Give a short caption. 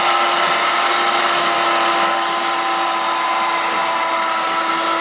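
Electric hand mixer running with a steady whine as its twin beaters blend ice apple (palmyra palm fruit) flesh in a steel bowl.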